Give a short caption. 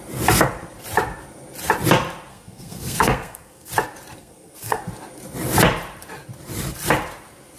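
Kitchen knife slicing napa cabbage on a wooden cutting board, each stroke ending in a crisp knock on the wood.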